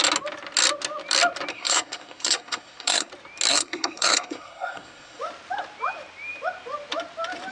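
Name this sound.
ratchet wrench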